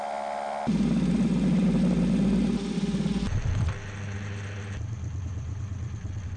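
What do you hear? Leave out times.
Milling machine spindle running while a broken end mill cuts along the edge of a tall steel plate in a vise, taking progressively deeper side cuts.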